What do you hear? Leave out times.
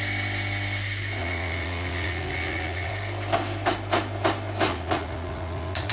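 Electric coffee grinder running steadily with a low hum.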